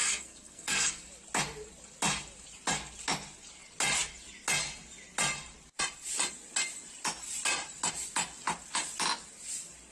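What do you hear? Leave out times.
A hand hammer striking the red-hot tip of a steel crowbar on a small anvil, forging the cutting end of a well-digging crowbar.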